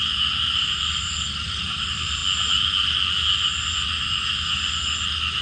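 Night chorus of many frogs calling together: a steady shrill drone, with a higher trill repeating every second or so.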